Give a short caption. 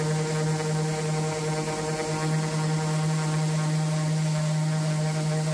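Random orbital sander running with a steady buzzing hum, its 80-grit pad sanding dark spray paint off a carved MDF panel.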